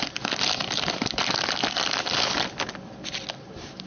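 Clear plastic bag crinkling as gloved hands open it and pull out its contents. The crackling is dense for about the first three seconds, then thins to a few light clicks.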